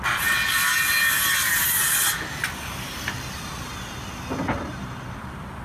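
A power saw cutting wood for about two seconds, then a few short knocks.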